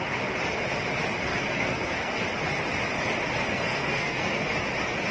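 Carnival ride's cars running round on their elevated steel track: a steady, continuous rolling noise.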